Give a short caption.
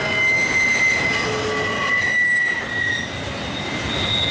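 Double-stack intermodal freight train's well cars rolling past with a steady rumble of wheels on rail. High-pitched wheel squeals come and go throughout, some sliding a little in pitch.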